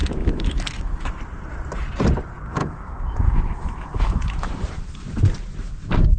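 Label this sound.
car door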